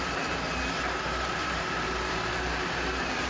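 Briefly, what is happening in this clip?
Volvo crawler excavator's diesel engine running steadily under load as the boom and bucket work, with steady whining tones over the engine.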